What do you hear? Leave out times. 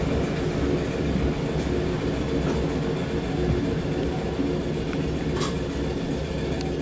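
Cabin sound of a British Rail Class 455 electric multiple unit moving slowly along a platform: a steady low rumble of wheels on rail.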